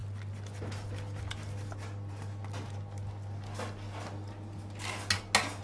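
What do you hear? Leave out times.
Busy kitchen sounds: clinks and knocks of pots, pans and utensils over a steady low hum.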